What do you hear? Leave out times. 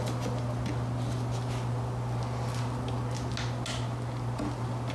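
An Allen wrench working the screws of a plastic engine air box: a few light, scattered clicks and ticks of metal on screw heads and plastic, over a steady low hum.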